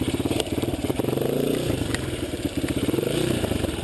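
250cc scrambler motorcycle engine running at low speed with a steady pulsing beat. It revs up and back down a couple of times in the middle.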